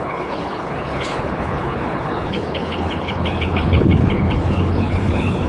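Small birds chirping, with a quick trill of about ten notes around the middle, over a steady hum of city traffic whose low rumble grows louder in the second half.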